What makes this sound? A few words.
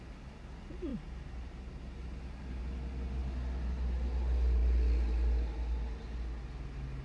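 traffic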